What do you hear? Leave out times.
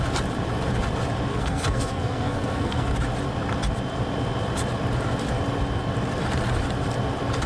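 Steady machine hum with a faint high whine, broken by a few sharp clicks of a knife tip against a plate as raw steak is cut into small pieces.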